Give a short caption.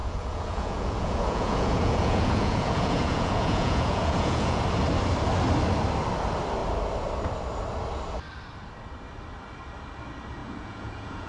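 Double-deck regional passenger train running into a station platform, with rumbling wheel and running noise.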